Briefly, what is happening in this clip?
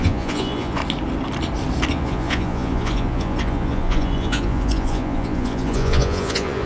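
Close-miked chewing of a mouthful of rumali roti soaked in butter chicken gravy: soft, wet mouth clicks and smacks, scattered irregularly.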